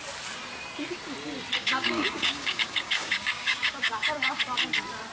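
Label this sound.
panting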